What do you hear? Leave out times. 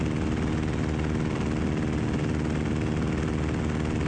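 Waco biplane's radial engine and propeller running steadily at high power through the takeoff run.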